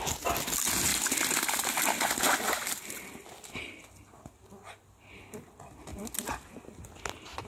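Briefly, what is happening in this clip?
A Great Pyrenees and a pyredoodle play-fighting: scuffling, rustling through grass and brush, and dog vocal sounds, coming in irregular spells with quieter gaps between.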